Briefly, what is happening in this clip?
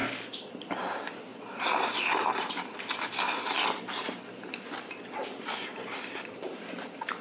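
People eating hotpot: chewing and biting food, with many small clicks. Several short, louder noisy bursts come through.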